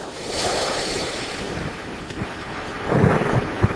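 Amateur rocket stage's spilled propellant burning on the ground: a steady rushing hiss, swelling about half a second in, with a heavier low rumble a little after three seconds.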